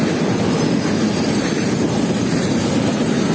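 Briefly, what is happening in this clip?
Container freight train rolling past close by: a loud, steady rumble of steel wheels on the rails as the loaded flat wagons go by, unchanging throughout.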